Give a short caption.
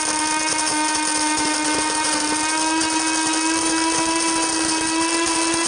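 Cuisinart Supreme Grind (DBM-8) electric burr grinder running, grinding coffee beans at a medium setting: a steady motor whine with a grinding hiss that creeps slightly higher in pitch.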